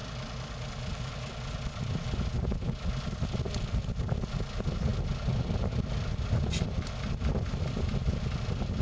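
Old dump truck's engine idling steadily with a low rumble.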